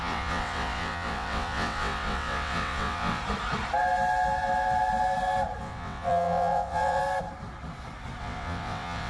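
LNER A4 streamlined steam locomotive sounding its chime whistle, a chord of several notes: one long blast about three and a half seconds in, then two short blasts. This is heard over the steady hiss and rumble of the working engine.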